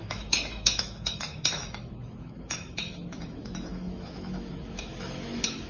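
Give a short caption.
Half-inch steel wrench clinking against the head bolts of an air compressor's cylinder head as they are tightened.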